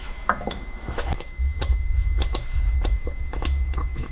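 Thick sweet-potato starch paste bubbling in a steel pot on the stove, giving irregular soft pops and clicks over a low rumble. The bubbling is the sign that the paste is cooked.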